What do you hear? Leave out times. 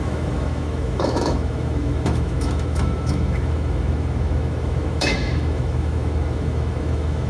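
Steel wok and ladle clinking and knocking against a mesh strainer and metal bowl as fried onion is drained of oil and turned back into the wok: a few sharp metallic clinks.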